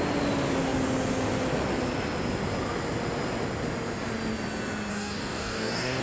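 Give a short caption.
An electric RC aerobatic plane's motor and propeller running in flight, over a steady rush of air.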